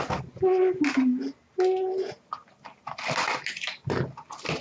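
A sealed hockey card hobby box being handled and torn open by hand: crinkling, scraping and tearing of its packaging in short irregular bursts. Two brief whining tones sound about a second in and again near two seconds.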